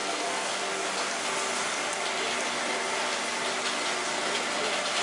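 Automatic train washing plant running: a steady rush of spraying water over a constant mechanical hum.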